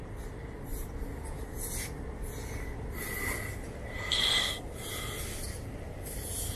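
A fingertip scraping strokes into damp beach sand: a dozen or so short, scratchy rasps, one for each stroke of the writing, over a low steady rumble.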